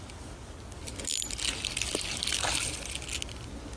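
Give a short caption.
Handling noise close to the microphone.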